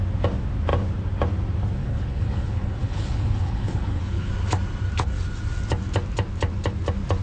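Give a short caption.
Meat cleaver chopping on a thick wooden chopping block.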